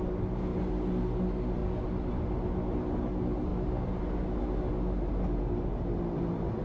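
Wengernalp railway electric rack train running steadily uphill. Its even running noise carries a few steady low hum tones.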